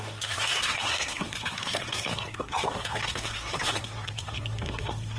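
Soapy water sloshing and splashing irregularly in a plastic basin as a hand scrubs a toy under the surface, over a steady low hum.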